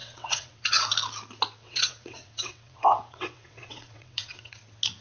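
Hot Cheetos being chewed with loud, irregular crunches close to the microphone.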